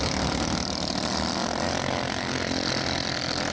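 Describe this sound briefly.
Several 390cc single-cylinder four-stroke racing kart engines at full race pace on a dirt oval, their pitch rising and falling as the pack passes and accelerates out of the turns.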